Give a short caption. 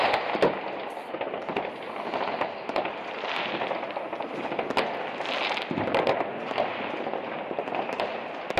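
Many fireworks going off at once.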